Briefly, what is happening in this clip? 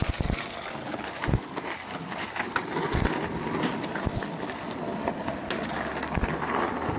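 Skateboard rolling on hard ground.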